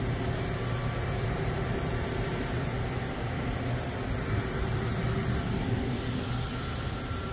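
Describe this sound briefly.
Tongtai TMV-510T CNC vertical mill running a machining program: a steady machine hum with faint steady tones.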